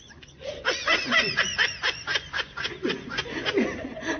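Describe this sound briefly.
A woman laughing hard.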